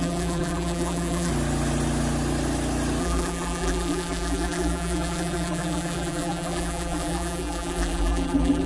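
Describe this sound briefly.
Portable band sawmill's gasoline engine idling low.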